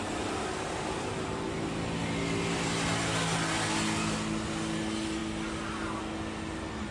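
Boeing 737 airliner's turbofan engines running as it rolls along the runway: a steady jet roar over a low engine hum, swelling to its loudest about two and a half to three and a half seconds in and easing after.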